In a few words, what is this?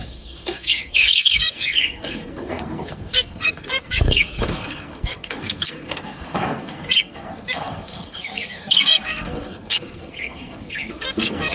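finch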